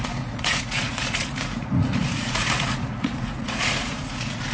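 Plastic shrink wrap crinkling and crackling in irregular rustles as it is pulled off a MacBook Air box, with one sharp click a little past three seconds in.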